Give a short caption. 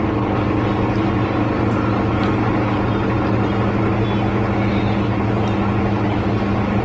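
Steady low hum of a running household appliance, with a few faint clicks and taps from eating by hand off a plate.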